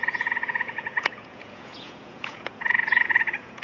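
A frog calling: two fast pulsed trills, the first about a second long and the second shorter, a little over a second and a half apart.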